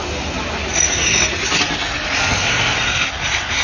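Metal wheelbarrow rattling and creaking as it is pushed over rough, rubble-strewn ground, with scattered clicks and scrapes.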